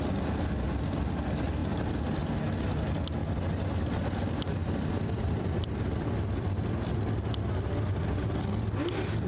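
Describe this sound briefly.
A pack of dirt-track modified race cars' engines running together in a steady drone, with the pitch rising now and then as cars accelerate.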